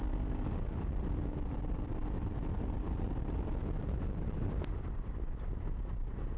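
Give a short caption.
Wind buffeting the microphone on a moving Royal Enfield Himalayan motorcycle, with the bike's engine running steadily underneath.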